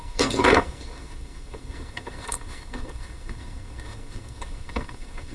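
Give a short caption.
Small handling sounds of a hemostat and a small nut scraping, clicking and rubbing against a model plane's fuselage as the fuel dot's retaining nut is fitted by hand.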